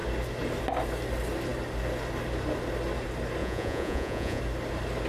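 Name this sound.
hum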